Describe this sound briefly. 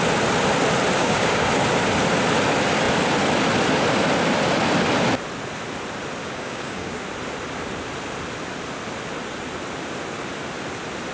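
River rapids: white water rushing over rocks in a steady roar of noise.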